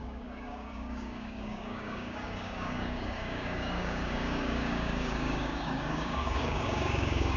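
Road traffic: a motor vehicle's engine rumble grows steadily louder and peaks near the end, as it approaches and passes.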